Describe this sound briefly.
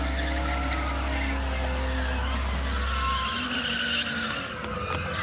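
Stunt car engine revving up and down while its tyres skid.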